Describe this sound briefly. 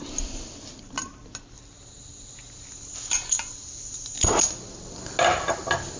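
Hand-held propane torch being lit.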